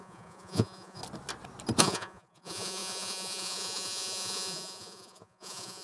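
Tool work on a small bracket bolt in a car's engine bay: two sharp metallic clicks, then about three seconds of steady hiss-like noise that fades out near the end.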